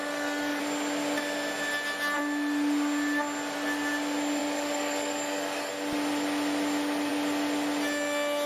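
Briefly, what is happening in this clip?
Electric router running at speed with a steady whine, milling finger joints into wood, its cutting noise rising and falling with the passes.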